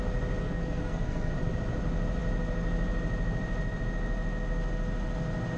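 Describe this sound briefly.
Helicopter engine and rotor running steadily, heard from inside the cabin.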